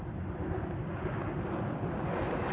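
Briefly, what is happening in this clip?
Jet aircraft engine noise on an airfield.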